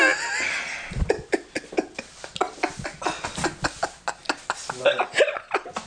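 A man laughing hard: a loud, wavering cry at the start, then a run of short, breathy bursts of laughter.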